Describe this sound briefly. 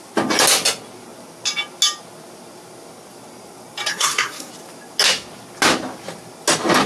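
Metal hand tools and engine parts clinking and knocking against a small engine block being handled on a workbench: irregular clusters of sharp clicks with quiet gaps between them.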